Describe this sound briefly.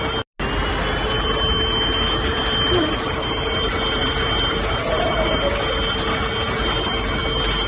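Cordless stick vacuum running steadily: a constant airflow hiss with a high, even motor whine.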